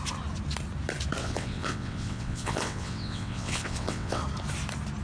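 Pickleball paddles striking a perforated plastic ball in a fast rally: a series of sharp pocks at irregular intervals, some coming in quick pairs, over a steady low rumble.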